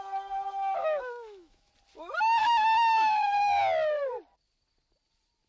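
Kayapó voices in a field recording of chant: a long, held high call that falls away about a second in, then a louder high call that slides down in pitch and breaks off about four and a half seconds in.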